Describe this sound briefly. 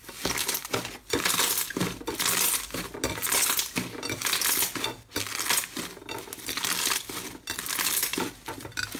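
Slime being squeezed and pressed by hand: rapid wet crackling, popping and squelching as air pockets burst.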